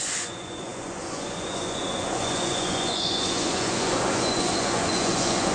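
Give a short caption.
Okuma MC-50H CNC horizontal machining center running a dry-run cycle: steady mechanical running with thin high whines coming and going.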